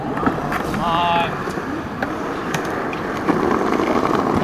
Walter-Friedrich-Str., Berlin Buch, Deutschland - skaterpark
Berlin Buch, the former derelict and abandoned skater park has been renovated. Though fenced because of Corona lockdown, many young people are practising on this Sunday afternoon in spring.
(Sony PCM D50)
19 April 2020